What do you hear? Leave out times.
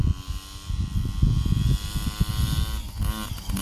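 Small children's motocross bike engine running and revving, its pitch rising and falling as it rides around close by.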